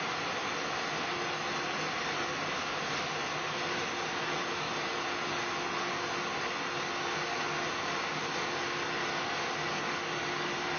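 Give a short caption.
Dry offset cup and pail printing machine running: a steady, dense mechanical noise from its roller train.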